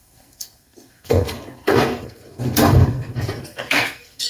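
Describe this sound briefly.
Irregular knocks and clatter of hand tools being picked up, rummaged and set down on a wooden workbench while a screwdriver that fits the compressor's screws is sought, ending with a screwdriver being put to a screw in the plastic housing.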